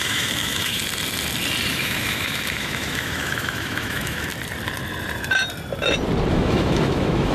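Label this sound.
frying steak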